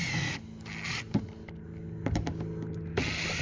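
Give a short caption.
Milwaukee Fuel cordless driver with a 10 mm socket running in several short bursts, spinning out the bolts that hold a plastic underbody skid plate. A faint steady hum lies underneath.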